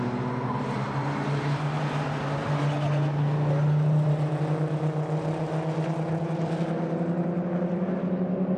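Engines of historic touring race cars running hard at high revs as they lap the circuit. The engine note climbs and is loudest about four seconds in as a car passes close, then holds steady.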